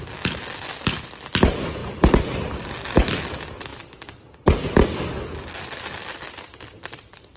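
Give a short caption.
Grand Patriot 'Klepto' 500-gram, 19-shot consumer fireworks cake firing.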